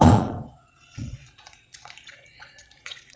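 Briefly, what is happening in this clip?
Pot of shrimp broth simmering, with scattered small bubbling pops and drips.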